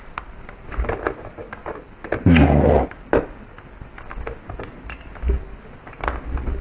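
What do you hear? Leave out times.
Side cutters working at the leads of a stainless-steel fused Clapton coil: scattered small metallic clicks and handling noises.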